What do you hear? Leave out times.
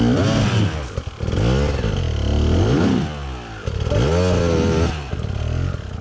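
Enduro dirt bike engines revving up and down in repeated bursts while being worked up a steep slope.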